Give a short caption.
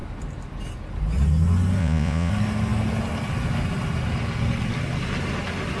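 A 2019 Ford F250's 6.7-litre Power Stroke V8 turbodiesel running, heard close at an 8-inch exhaust tip.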